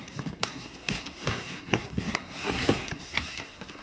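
Cardboard box and packaging being handled and opened by hand: irregular scrapes, rustles and light knocks of cardboard.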